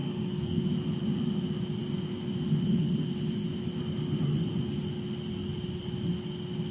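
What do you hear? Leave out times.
Night insects chirping in a fast, even pulse that goes on steadily, over a low, swelling and fading rumble.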